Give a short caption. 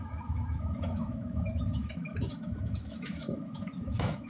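Cab interior of a large truck or bus on the move.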